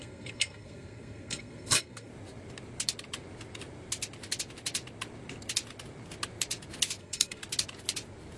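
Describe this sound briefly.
Scattered sharp metallic clicks and clinks from a torque wrench and tools as the connecting-rod cap nuts of a Caterpillar 3406C engine are tightened.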